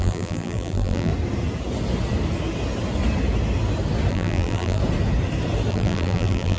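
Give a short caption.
Intermodal freight train cars rolling past close by: a steady rumble of steel wheels on the rails.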